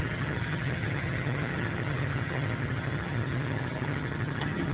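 A steady low droning hum with a noisy hiss over it, like an engine running at idle, unchanging throughout.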